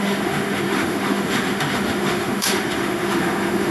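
H0-scale model freight train of tank wagons running along the track: a steady motor hum and wheel-on-rail rumble with faint ticking, and one sharp click about two and a half seconds in.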